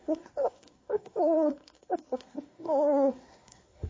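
23-day-old Dalmatian puppies whining and squeaking: a string of short squeaks and two longer, wavering whines. Near the end comes a low rumble of handling noise on the microphone.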